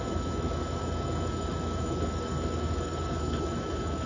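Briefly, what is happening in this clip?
Hilco electric honey extractor running, its reel spinning honey frames with a quiet, even hum and a thin steady whine.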